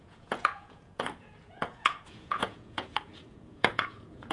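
Table tennis rally: the plastic ball clicks sharply off the paddles and the table, in quick pairs about every half second.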